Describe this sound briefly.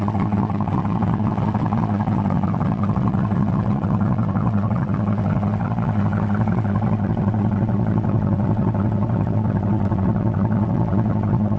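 GM LS7 7.0-litre (427 cubic inch) V8 in a 1967 Corvette idling steadily, with a fine even firing pulse and no revving.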